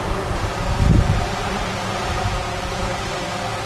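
DJI Phantom 3 quadcopter's propellers and motors whirring steadily in flight, a buzz of several steady tones, with a low thump about a second in.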